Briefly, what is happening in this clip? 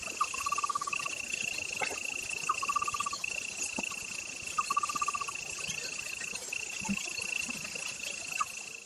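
Outdoor chorus of calling insects and frogs.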